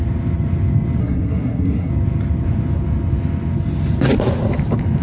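Steady low background hum, with a brief handling noise about four seconds in as the egg is held to the candling light.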